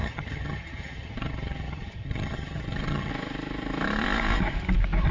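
Dirt bike engine running on a rough trail, its revs rising about three and a half seconds in, followed by several sharp knocks and clatter near the end.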